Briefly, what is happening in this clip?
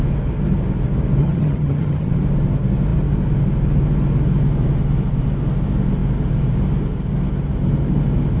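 A steady low mechanical hum that does not change.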